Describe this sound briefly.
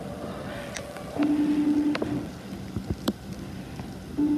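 Ringing tone of an outgoing phone call played through the phone's speaker.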